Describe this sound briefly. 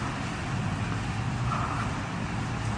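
Typhoon wind driving rain and sea spray: a loud, steady rushing noise with a low rumble underneath, rising and falling slightly in gusts.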